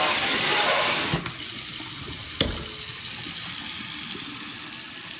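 Water from a pull-out kitchen faucet hissing into a stainless steel sink, dropping about one and a half seconds in from a loud spray to a quieter steady stream. A single sharp click about a second later.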